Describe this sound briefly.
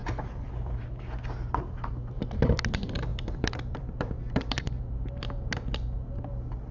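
Handling noise from hands on a webcam and a picture book: scattered clicks, taps and rustles.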